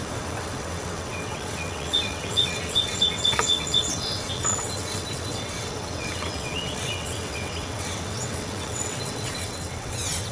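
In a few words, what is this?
bird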